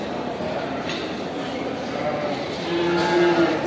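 Sheep bleating in a crowded pen, with one longer held bleat about three seconds in, over the steady din of a busy livestock market.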